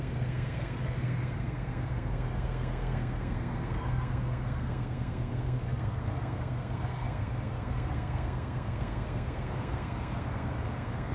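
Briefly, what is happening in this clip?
City street traffic: cars passing over a steady low hum.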